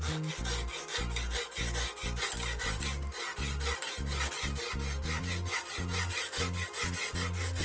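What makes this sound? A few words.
knife sharpening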